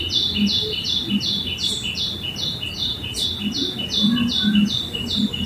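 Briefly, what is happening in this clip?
A bird calling faintly in the background.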